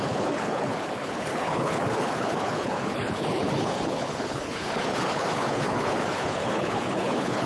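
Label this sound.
ocean waves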